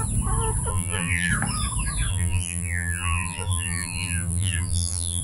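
Native chickens clucking while they feed, with many short high chirping calls running through.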